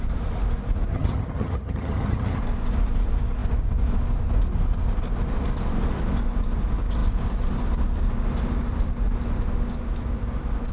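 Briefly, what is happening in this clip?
Steady engine hum over a heavy low rumble of wind on the microphone.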